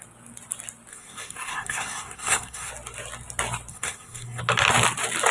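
Black plastic courier mailer bag crinkling as it is handled: faint, scattered crackles at first, then a sharp loud crackle about four and a half seconds in and steady crinkling after it as the bag is gripped and pulled.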